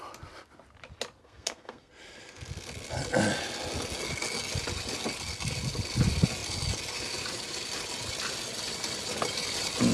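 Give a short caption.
A few sharp clicks.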